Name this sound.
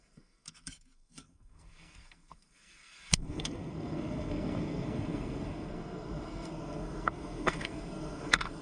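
camp stove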